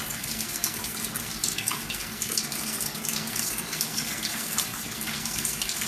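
Water pouring steadily and slowly from a metal bucket into a steel lab sink. It is a soil-water suspension being decanted off the settled soil.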